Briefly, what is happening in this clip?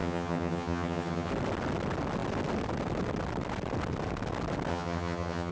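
Steady rushing noise of a car driving along at speed: tyre and wind noise heard from inside the moving car, with no change through the stretch.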